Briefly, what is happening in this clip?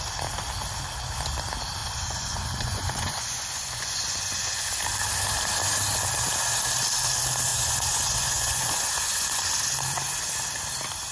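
Aluminum can stove burning under a steel pot with a steady soft hiss.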